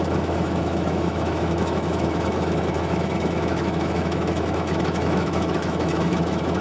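Tractor-driven Baumalight 1P24 stump grinder running steadily, its cutter wheel chewing down into a hardwood stump over the constant drone of the tractor engine under PTO load.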